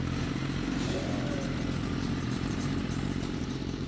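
An engine running steadily at idle: a low, even drone with a fast, regular firing pulse that holds unchanged.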